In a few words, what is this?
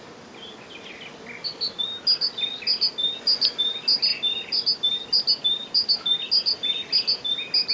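bird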